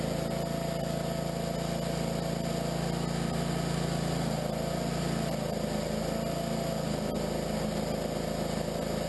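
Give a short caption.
Barreto tracked stump grinder's gasoline engine running steadily at high speed.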